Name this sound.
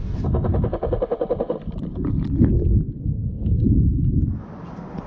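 car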